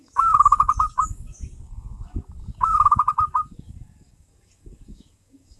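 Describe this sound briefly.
Zebra dove cooing: a soft trill.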